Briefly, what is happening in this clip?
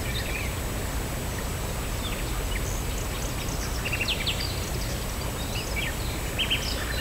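Wild birds calling intermittently, short chirps and trills scattered throughout, over a steady low background rumble.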